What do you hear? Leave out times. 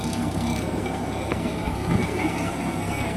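Farm tractor's diesel engine running steadily as it tills a flooded rice paddy: a low, even drone.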